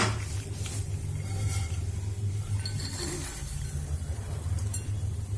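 A metal spatula clinks sharply once against the pan or bowl, then scrapes more quietly as roasted semolina and chopped dry fruits are tipped from a nonstick pan into a ceramic bowl. A steady low hum runs underneath.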